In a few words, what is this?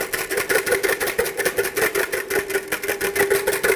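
whisk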